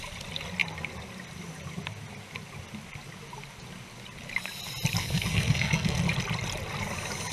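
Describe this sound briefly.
Underwater bubbling and gurgling picked up by a diver's camera, in irregular surges from scuba exhalations.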